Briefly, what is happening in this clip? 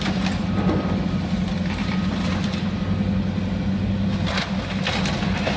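Caterpillar tracked excavator's diesel engine running steadily while its bucket tears apart a wood-frame house, with timber cracking and debris crashing down.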